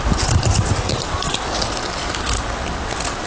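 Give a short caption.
Irregular light clicks and taps of a small plastic dog light being handled and fitted by hand.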